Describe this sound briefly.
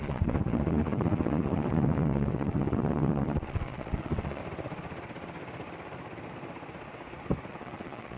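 Carib ceiling fan by Palco with 48-inch metal blades running, a steady rush of air from the turning blades.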